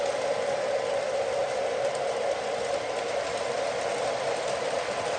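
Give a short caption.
O-scale model trains running on three-rail track: a steady, unbroken whir of their motors and wheels rolling along the rails.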